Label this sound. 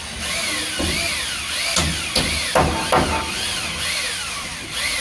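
hammer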